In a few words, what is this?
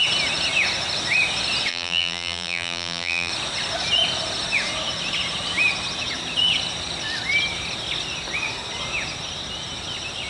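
birds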